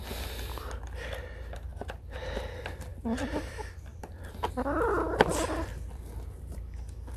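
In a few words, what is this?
chicken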